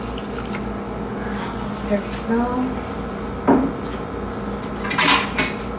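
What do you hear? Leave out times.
A metal spoon stirring a drink briskly in a plastic tumbler.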